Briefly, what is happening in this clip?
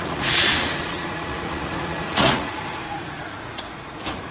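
Garbage truck idling with its hydraulics running while recycling carts are tipped and banged against the Heil rear loader's hopper.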